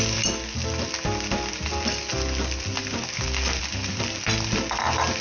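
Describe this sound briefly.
Fried rice with squid and shrimp sizzling in a hot wok while it is stirred and tossed with a wooden spatula. Now and then the spatula knocks sharply against the pan.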